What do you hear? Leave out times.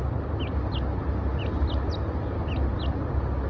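Teetar partridge chicks giving many short, high peeps, scattered irregularly, over a steady low hum.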